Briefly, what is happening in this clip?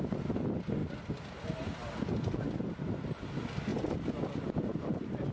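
Wind buffeting the microphone in uneven gusts, over a low rumble of heavy machinery.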